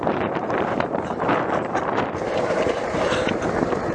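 Wind rushing over the microphone, with irregular knocks and clatter running through it.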